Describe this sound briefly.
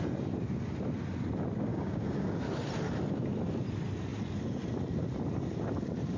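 Wind rushing over the microphone of a moving motorcycle, a steady low rumble.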